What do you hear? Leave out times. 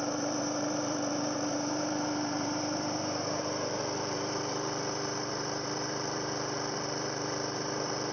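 Briggs & Stratton engine of a 1998 John Deere JS60 push lawn mower running steadily at an even speed.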